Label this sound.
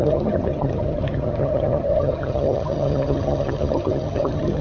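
water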